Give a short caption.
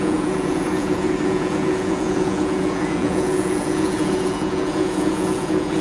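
Laguna wood lathe running steadily with a spinning workpiece, giving a constant hum.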